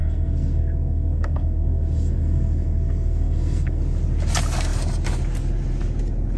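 Steady low hum of the Mercedes-AMG GT53's 3.0-litre turbocharged inline-six idling, heard from inside the cabin. A few faint clicks and a brief rustle about four and a half seconds in.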